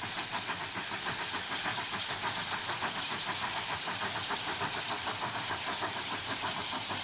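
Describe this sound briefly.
Durango & Silverton K-36 narrow-gauge steam locomotive No. 480 approaching at low speed, its steam and running noise growing steadily louder as it draws near.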